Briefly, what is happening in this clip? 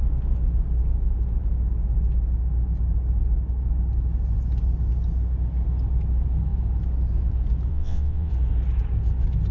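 Cadillac DeVille's Northstar V8 through a Thrush aftermarket exhaust with the resonator deleted, droning steadily while cruising, heard from inside the cabin.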